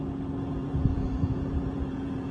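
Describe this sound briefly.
Ford F550 bucket truck's 6.7 Power Stroke diesel running at idle, a steady drone with an even hum.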